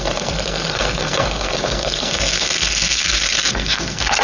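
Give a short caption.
Sandwich cooking in a Russell Hobbs contact grill, sizzling and crackling steadily.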